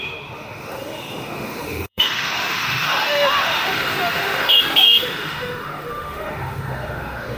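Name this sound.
vehicle horn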